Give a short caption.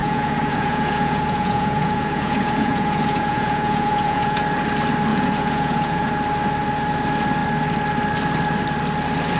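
Sailboat's inboard diesel engine running steadily under way, a constant drone with a steady high whine over it.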